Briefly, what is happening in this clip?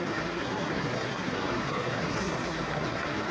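Steady rumble of vehicle traffic, with no distinct events.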